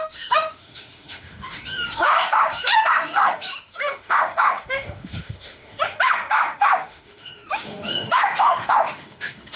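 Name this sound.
dog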